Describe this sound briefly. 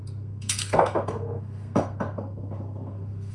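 A few short clicks and scrapes of a metal garlic press being handled and squeezed, over a steady low hum.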